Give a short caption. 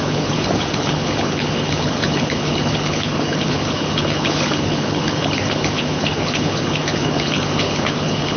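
An American shorthair cat lapping water from a Pure Crystal cat drinking fountain: many soft, quick tongue clicks, irregularly spaced, over the fountain's faint steady running.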